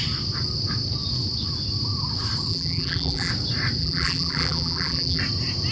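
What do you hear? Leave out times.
Steady high-pitched insect chorus, with many short chirps scattered through it over a low rumble.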